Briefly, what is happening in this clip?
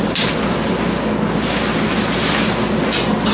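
Plastic freezer-pop sleeve crinkling and clicking as it is squeezed and sucked on, in small scattered crackles.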